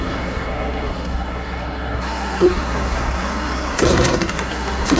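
Small engine running steadily, with a louder burst of noise about four seconds in.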